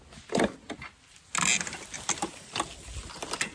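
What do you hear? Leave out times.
Handling noises.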